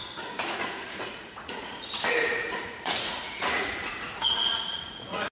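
Badminton rally: sharp racket-on-shuttlecock hits every half second to a second, with shoes squeaking on the court floor. The sound cuts out abruptly about a second before the end.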